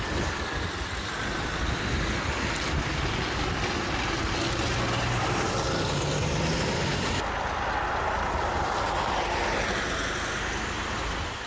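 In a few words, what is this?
tractor engine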